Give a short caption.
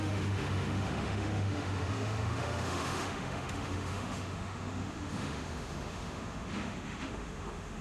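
Fire truck tower ladder's diesel engine pulling away, its steady low drone fading as it moves off.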